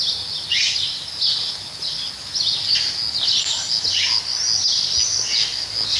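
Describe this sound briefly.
Small birds chirping and twittering continuously, with a faint low steady hum underneath.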